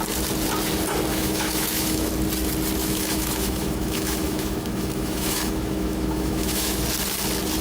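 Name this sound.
hay rustling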